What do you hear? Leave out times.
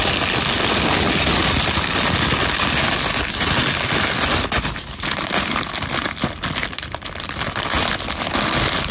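Thin clear plastic bag crinkling as hands rummage through it, with loose plastic toy pieces knocking together inside.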